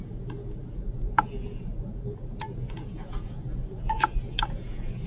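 A few faint, irregular clicks and ticks of metal surgical instruments, a needle holder and forceps, handling a running suture in a plastic heart model, over a low steady hum.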